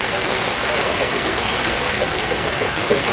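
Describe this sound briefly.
Steady rushing water noise, even and unbroken.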